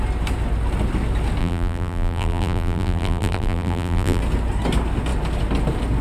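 Komatsu mini excavator's diesel engine running steadily, with scattered sharp metallic clanks and knocks.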